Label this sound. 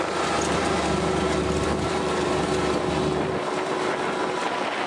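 ATV engine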